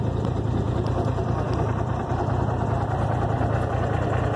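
Truck engine idling steadily close by, with a fast, even low throb.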